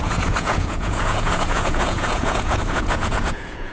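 Isopropyl-wetted paper towel rubbed quickly back and forth over the metal lid of an AMD Ryzen CPU, a faint scratchy scrubbing that thins out near the end.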